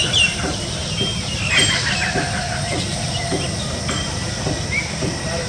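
Rural outdoor ambience: scattered bird chirps, several in quick succession at the start and again about one and a half seconds in, over a steady low background noise.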